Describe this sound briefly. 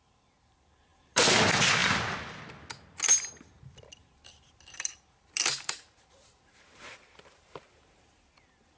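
A single shot from an Armalite AR-50 .50 caliber bolt-action rifle with a muzzle brake.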